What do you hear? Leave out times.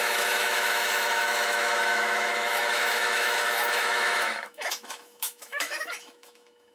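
Benchtop drill press running, its 5/32-inch bit drilling down through a wooden block. A few light clicks of the chuck and bit being handled come first.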